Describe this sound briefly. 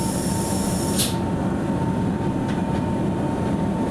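Monte Generoso rack railway train running, heard from inside the car: a steady running rumble with a constant whine.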